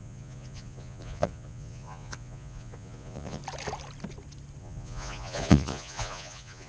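Water splashing beside a kayak as a hand releases a channel catfish over the side, with a few sharp clicks and knocks of handling; the loudest knock comes near five and a half seconds in.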